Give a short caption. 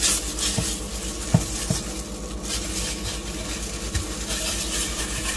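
Plastic-gloved hands rubbing and turning whole pompano fish in a wet marinade of lemon juice, olive oil and spices.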